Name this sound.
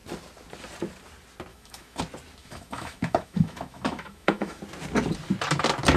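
knocks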